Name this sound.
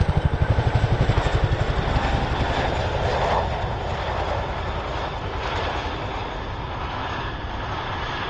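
helicopter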